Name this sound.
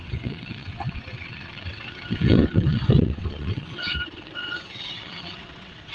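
dump truck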